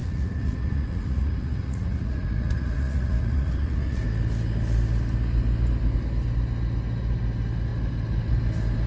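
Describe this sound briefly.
Car driving along a road, heard from inside: a steady low rumble of engine and tyre noise, with faint wavering whines above it.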